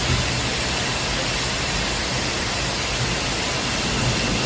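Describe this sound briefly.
Heavy rain and strong wind in a storm: a steady wash of noise.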